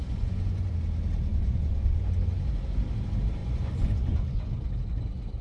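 Nissan 1400 bakkie's 1.4-litre four-cylinder engine, still on its old exhaust, running from inside the cab as the bakkie creeps forward at low speed. It is a steady low rumble that eases a little about three seconds in.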